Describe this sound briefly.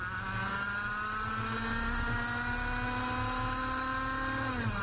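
Racing kart engine heard from on board at full race pace.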